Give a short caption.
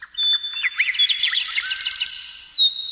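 Songbirds singing.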